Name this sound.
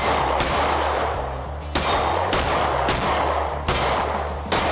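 pistol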